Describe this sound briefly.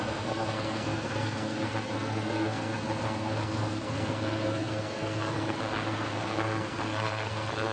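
A propeller aircraft flying past, its steady drone slowly falling in pitch.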